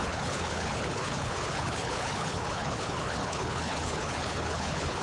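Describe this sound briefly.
Burning fire poi spun around, a steady rushing whoosh of the flames moving through the air.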